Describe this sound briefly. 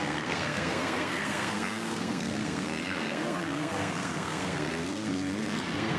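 Several MX2-class motocross bikes racing round the track, their engines revving up and down together, the pitch rising and falling repeatedly as the riders accelerate out of corners and over jumps.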